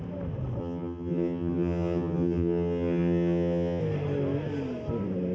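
Classic Porsche 911 rally car's air-cooled flat-six accelerating hard on a gravel stage, passing and pulling away. Its revs drop and climb sharply with gear changes a little over a second in and again around two and a half seconds, hold high, then dip and rise once more near the end.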